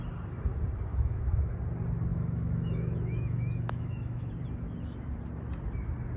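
A single sharp tap of a putter striking a golf ball about three and a half seconds in, over a steady low engine drone from an unseen motor. Faint bird chirps come and go.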